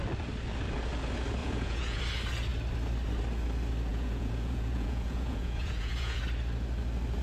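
Concrete pump running steadily under load with a low, constant engine drone while concrete is pumped through the hose for a shotcrete pool shell. A hissing rush swells up twice, about two and five and a half seconds in.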